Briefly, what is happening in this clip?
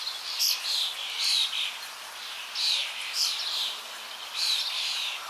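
Many small birds chirping in quick, short calls over a steady background hiss.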